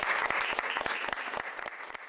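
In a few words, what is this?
applause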